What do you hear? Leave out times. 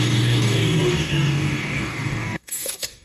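Table saw running steadily while crosscutting thin Baltic birch on a sled.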